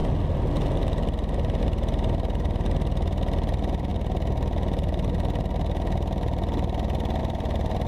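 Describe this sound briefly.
Steady helicopter engine and rotor noise.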